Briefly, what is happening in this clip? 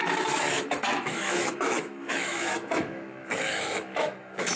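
Two Beyblade Burst spinning tops, one of them Divine Belial, spinning and clashing in a clear plastic stadium.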